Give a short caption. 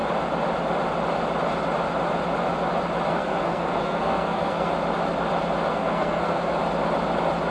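Heavy engine of an SM2 snow-removal train running steadily, with a constant low hum, slowly growing louder.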